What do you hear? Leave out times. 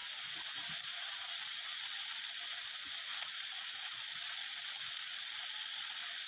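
Sausage slices, diced carrot and chopped chillies and aromatics sizzling steadily in a non-stick wok. A wooden spatula stirs them, with scattered light scrapes and knocks against the pan.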